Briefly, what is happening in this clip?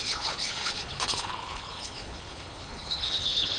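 Songbirds chirping and singing in short, scattered phrases over a steady low background rumble.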